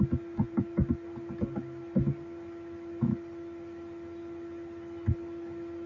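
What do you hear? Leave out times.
Computer keyboard keys being pressed in irregular taps, heard as dull thumps, while a phone number is typed in. A steady hum runs underneath.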